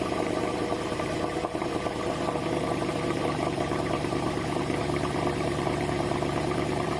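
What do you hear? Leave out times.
Stock Mercedes-Benz C63 AMG's 6.2-litre V8 starting from cold.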